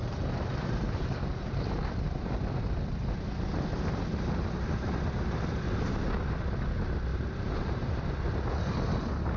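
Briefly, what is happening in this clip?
Go-kart engine running at racing speed, heard from the kart itself with heavy wind noise on the microphone. It runs steadily.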